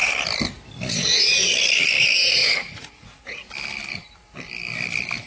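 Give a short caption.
An animal crying out in a series of drawn-out, high-pitched calls: three loud ones.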